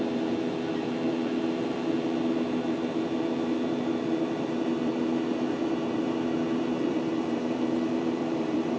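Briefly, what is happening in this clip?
Cabin noise of a Boeing 737-800 in the climb after takeoff, heard from a window seat beside the wing: its CFM56-7B turbofan and the airflow make a loud, steady drone, with a low hum of a few held tones over a rushing noise.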